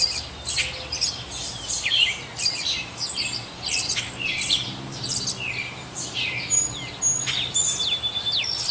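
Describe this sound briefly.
Birds chirping continuously, many short quick calls overlapping, over a faint low hum.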